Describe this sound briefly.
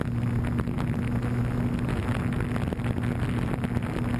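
Radio-controlled model plane's propeller and motor running steadily in flight, heard from the plane's own exposed camera. Heavy wind rushes over the microphone, and the motor's pitch shifts slightly a few times.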